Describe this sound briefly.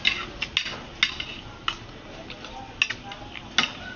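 Close-up eating sounds from chicken feet adobo being chewed and handled by hand: a string of irregular sharp smacks and clicks from mouth, fingers and bones.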